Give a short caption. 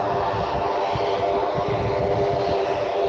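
Single-engine high-wing aircraft's engine and propeller running at a steady pitch as it taxis slowly on the runway, with wind rumbling on the microphone.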